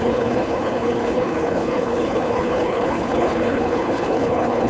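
Running sound inside motor car MoHa E231-901 of the JR East E231 series 900 prototype commuter train, which carries a Hitachi IGBT VVVF inverter. The train runs at a steady pace: even running noise with a steady hum that neither rises nor falls in pitch.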